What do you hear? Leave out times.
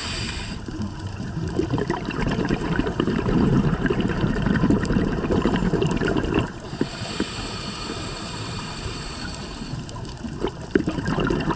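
Scuba diver breathing through a regulator underwater.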